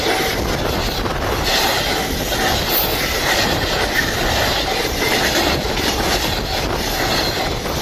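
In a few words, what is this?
freight train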